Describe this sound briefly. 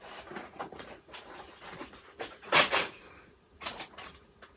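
A torn plastic bag of diamond-painting drill packets being handled.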